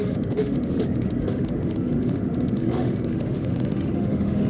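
Steady road noise inside a moving car: the engine runs with a low hum under the tyre noise, and many faint clicks sit on top of it.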